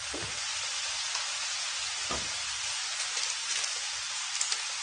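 Shrimp, onion and garlic frying in olive oil in a pan: a steady sizzling hiss.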